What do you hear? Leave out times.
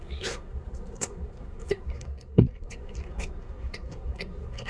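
Close-miked biting and chewing of a piece of grilled chicken coated in black pepper.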